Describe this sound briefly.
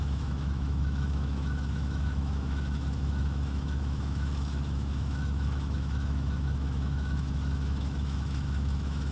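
Peanut threshing machine running steadily as harvested peanut vines are fed in: a constant low mechanical drone with a rushing noise over it, unchanging throughout.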